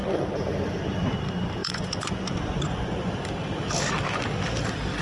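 Steady low outdoor rumble, with a few sharp clicks and crunches of gravel and plastic as a toy tractor and its loaded trolley are moved over stony ground. The loudest clicks come about one and a half seconds in.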